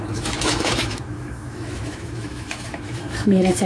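A few light clicks of a spoon against the mixing bowl about a second in, then quiet room tone; a woman starts speaking near the end.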